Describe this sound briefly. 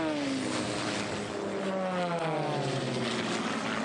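Single-engine propeller race planes (Lancairs and a Glasair) flying past at racing speed one after another.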